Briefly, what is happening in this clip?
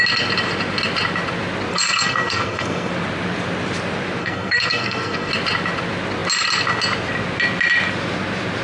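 Small metal parts clinking and ringing against each other in a handful of separate strikes.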